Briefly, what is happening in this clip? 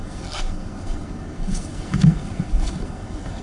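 Soft rustling and light clicks of trading cards being slid one by one off a stack in gloved hands.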